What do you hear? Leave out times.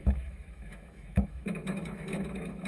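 Steady low rumble of wind and choppy water.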